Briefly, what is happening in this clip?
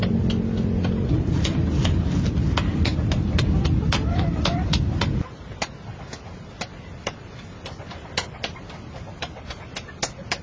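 Hands kneading and shaping bread dough.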